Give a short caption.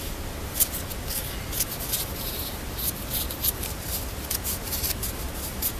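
A small piece of copper jewelry being buffed by hand with a polishing pad, taking the liver-of-sulfur darkening off for an antiqued look. Quick, irregular scratchy rubbing strokes, with a few sharp clicks.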